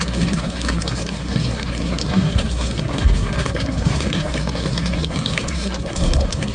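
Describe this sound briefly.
Seafood pasta sauce simmering and bubbling in an earthenware ttukbaegi pot.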